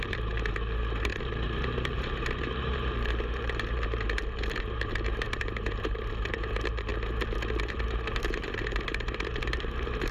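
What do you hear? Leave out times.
Honda TRX450 ATV's single-cylinder four-stroke engine running under load while riding a rough dirt trail, heard close up from on board. It is loud and steady, with the engine note shifting a little now and then as the throttle changes.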